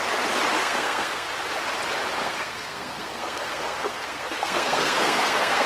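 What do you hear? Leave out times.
Surf breaking on a sandy beach.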